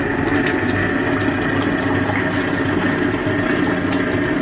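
Duck curry simmering in a karahi over a lit gas burner: a steady hiss with faint small pops and a low hum underneath.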